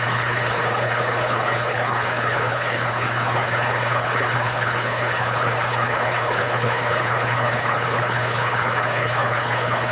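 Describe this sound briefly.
Metal lathe running steadily with the spindle turning a threaded workpiece: a constant motor and gearing hum.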